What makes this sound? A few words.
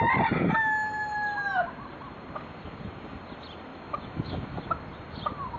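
rooster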